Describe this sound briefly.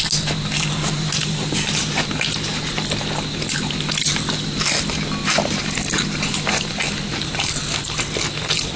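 Close-miked crunching and chewing of crispy deep-fried snacks, with irregular sharp crackles as pieces are bitten.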